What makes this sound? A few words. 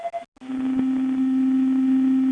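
hum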